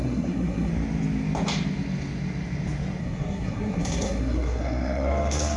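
Racing engine out on the kart track, heard from a distance; its pitch drops, then climbs steadily over a few seconds as it revs up, over a steady low rumble. A few short sharp ticks come through.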